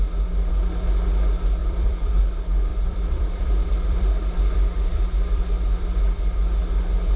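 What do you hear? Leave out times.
Steady wind rush and rumble on the camera microphone of an e-bike riding at speed on a paved road, with tyre and road noise and a faint low hum.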